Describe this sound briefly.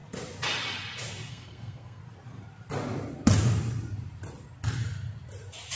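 A basketball coming off the rim and bouncing on a hardwood gym floor: a string of hollow thuds, about half a dozen, echoing through a large empty gym.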